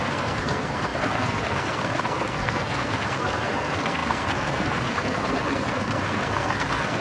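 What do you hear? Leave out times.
Merced River running: a steady, even rush of flowing water.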